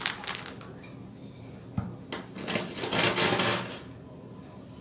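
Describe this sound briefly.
Plastic zip-lock bag crinkling and Oreo biscuits inside it being crushed to crumbs under a wooden rolling pin, in irregular bursts.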